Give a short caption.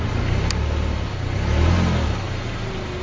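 A car engine running as the car climbs a road, its pitch rising and falling as it accelerates and eases off.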